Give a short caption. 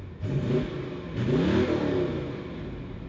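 1979 Holden VB Commodore's rebuilt 5-litre Holden V8 idling through its ceramic-coated stainless exhaust and revved several times, each rev rising and falling quickly.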